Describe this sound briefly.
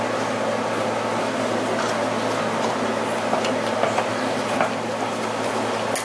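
Scattered light clicks and knocks from hands handling an old box fan's blade and metal housing, over a steady background hiss.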